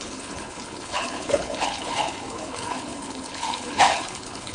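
Battered tempe menjes frying in hot oil with a steady sizzle, and a few brief louder sounds about one to two seconds in and again about three and a half seconds in.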